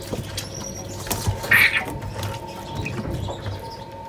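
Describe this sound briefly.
Bare hands squeezing and kneading salted tilapia in a stainless-steel bowl.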